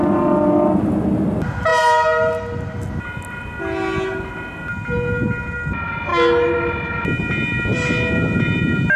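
Locomotive horns sounding a series of multi-tone blasts, several in a row and changing from one horn to another, over the low rumble of a passing train.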